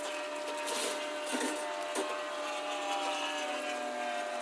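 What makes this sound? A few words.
cloth rubbing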